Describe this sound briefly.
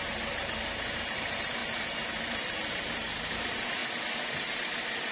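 Band sawmill blade cutting lengthwise through a large Javanese red-wood log: a loud, steady, hissing whine of the blade in the wood over the machine's drive.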